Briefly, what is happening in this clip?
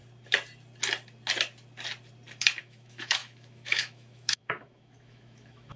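Chopsticks clicking and scraping against a ceramic dish and a frying pan as greens and cooked pork are tossed and pushed into the dish.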